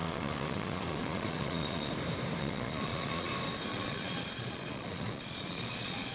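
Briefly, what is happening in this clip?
A DR class 219 diesel locomotive moves slowly through the station with its train, its wheels squealing on the rails.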